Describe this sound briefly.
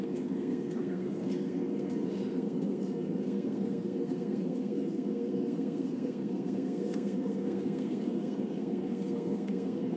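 Steady low hum of an Airbus A320-family airliner's engines at low power heard inside the passenger cabin as it rolls slowly along the runway before the takeoff roll, with no rise in power.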